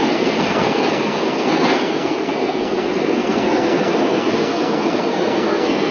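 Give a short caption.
An R188 subway train running past the underground platform: a loud, steady clatter and rumble of wheels on rail.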